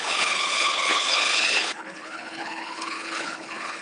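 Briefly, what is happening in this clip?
A 1/8-scale RC crawler's electric motor and geared drivetrain whining as it crawls over rock. The pitch rises and falls with the throttle.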